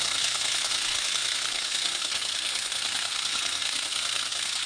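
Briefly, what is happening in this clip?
Teletype ASR 33 printing received text.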